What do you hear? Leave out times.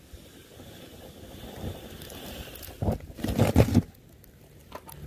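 Scraping and rustling as a piece of char fungus is pushed against burning birch bark in a fire pit.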